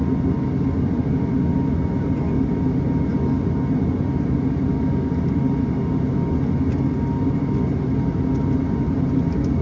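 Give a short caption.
Pilatus PC-12's single Pratt & Whitney PT6A turboprop engine running steadily, heard from inside the cabin: a loud, even drone with a thin steady whine above it.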